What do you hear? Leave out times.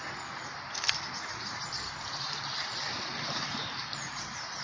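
Small birds chirping and singing over a steady outdoor hiss.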